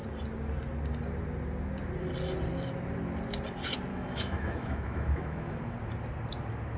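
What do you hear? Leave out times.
Scattered small clicks and taps from hands handling a cardboard envelope, lace trim and a glue bottle on a cutting mat, over a faint steady low hum.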